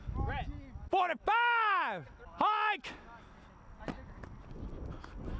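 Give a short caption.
Men's voices shouting and calling out across the field with no clear words.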